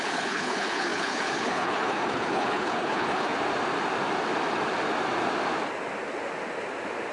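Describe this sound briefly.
Rushing water of a rocky mountain river, a steady hiss-like rush with no distinct events.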